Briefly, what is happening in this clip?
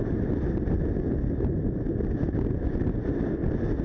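Steady heavy wind buffeting on the microphone and road noise from a Yamaha XMAX scooter riding through traffic.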